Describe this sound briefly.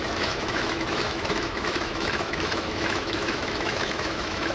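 A pack of Boston Dynamics Spot quadruped robots walking in step while hauling a box truck: a dense, fast, even clatter of many feet and joints over a steady mechanical hum.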